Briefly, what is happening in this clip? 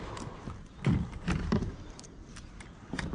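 Knocks and clunks of fishing gear being handled in a plastic kayak, gear bumping against the hull and fittings.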